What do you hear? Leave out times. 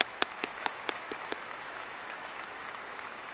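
Audience applause.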